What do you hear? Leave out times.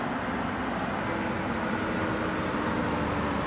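Mack LR garbage truck with a McNeilus front-loader body and Curotto Can arm, running on natural gas.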